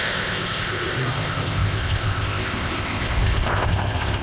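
Electric angle grinder with a wire wheel spinning down after switch-off, its steady hum sliding lower in pitch over a couple of seconds. A single click comes about three and a half seconds in, and the noise picks up again near the end.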